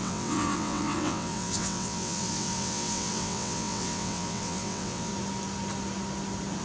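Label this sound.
zoom motor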